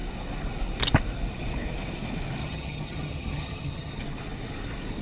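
Small stream running steadily, with two sharp clicks close together about a second in.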